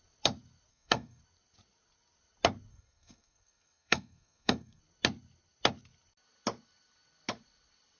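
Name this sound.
wood chopping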